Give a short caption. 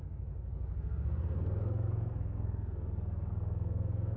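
2022 Harley-Davidson Low Rider S's Milwaukee-Eight 117 V-twin running on the move.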